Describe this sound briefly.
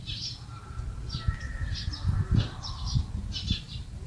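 Small birds chirping in short, high notes, over and over, over a low rumble.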